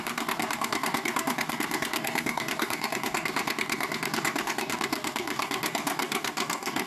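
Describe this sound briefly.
1948 John Deere A's two-cylinder engine running hard while pulling under load, with a rapid, even firing beat.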